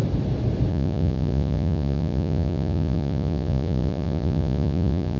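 Steady low rumble of a jet airliner in flight, heard inside the passenger cabin.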